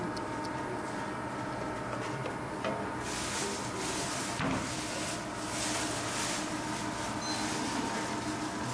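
Noodle-making machinery running with a steady hum, a hiss coming in about three seconds in and dropping away near the end. A few short knocks, the sharpest about four and a half seconds in, as the dough block is lifted off the steel tray.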